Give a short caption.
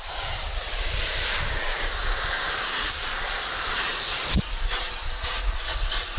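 Jellyfish handheld pet hair dryer blowing.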